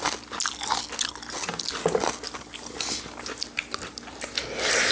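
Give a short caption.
Close-up chewing and crunching of mouthfuls of barley bibimbap mixed with young-radish (yeolmu) kimchi, with crisp, irregular bites all through.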